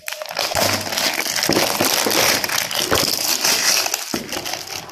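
Clear plastic wrapping being crumpled and crinkled between the hands, a dense run of crackles that starts just after the beginning and thins out near the end.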